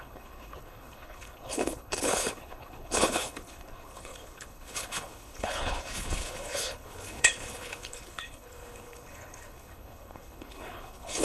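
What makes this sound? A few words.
eating noodles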